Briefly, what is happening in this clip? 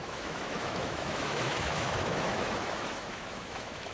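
Atlantic surf breaking on a sandy beach.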